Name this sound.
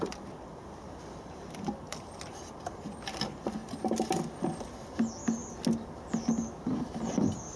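intake manifold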